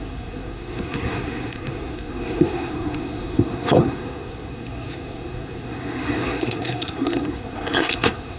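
Light clicks, taps and scrapes from handling a roll of double-sided tape and a hobby knife. The sharpest click comes about halfway through, and a cluster of clicks with a short rasping noise comes near the end.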